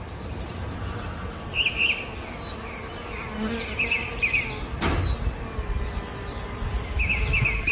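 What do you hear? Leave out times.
Honeybee buzzing as a steady hum while foraging at lemon blossoms, with small birds chirping and trilling in short repeated phrases throughout.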